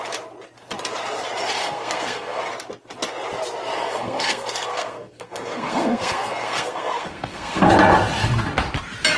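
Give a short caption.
Metal roofing panel and a hand bending tool scraping and rubbing along a curved wooden form in repeated strokes with short pauses.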